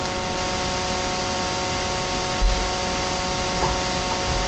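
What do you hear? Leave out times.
Steady electrical hum and hiss with several fixed whining tones.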